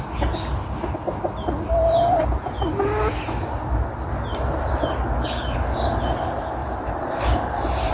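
White bantam Silkie chickens clucking and calling, with a couple of drawn-out calls about one and a half to three seconds in. Short, high chirps repeat throughout.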